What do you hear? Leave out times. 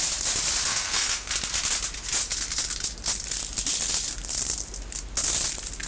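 Aluminium foil crinkling and crackling loudly and continuously as hands fold a sheet into thirds and press it flat.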